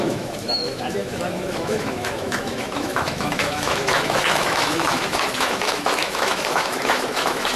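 A room of people clapping. The applause starts about two and a half seconds in and grows louder, over background talk.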